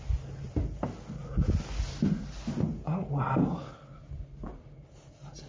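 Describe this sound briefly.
Hushed whispering from a person, low and broken up, with a few soft thumps.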